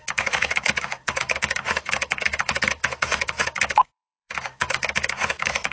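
Typing on an HP laptop's chiclet keyboard: a quick, continuous run of key clicks, with one louder click about four seconds in and a short pause after it.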